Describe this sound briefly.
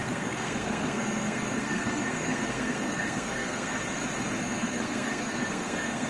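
Vertical CNC wheel-repair lathe machining a spinning alloy wheel: a steady running and cutting noise with faint high whining tones.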